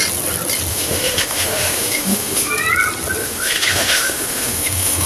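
Dry sand-cement cylinder crumbled in the hands, the loose grit hissing and trickling through the fingers with small gritty crunches. A bird calls briefly, a few short rising notes, about two and a half seconds in.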